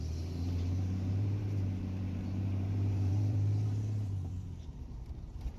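Ram 2500's 6.7-litre Cummins turbo-diesel engine and exhaust heard from inside the cab with the rear window open: a deep, steady drone that dies away about four and a half seconds in as the truck slows.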